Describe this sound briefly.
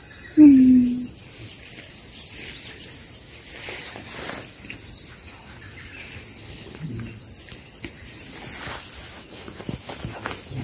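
Steady high-pitched insect chorus of crickets.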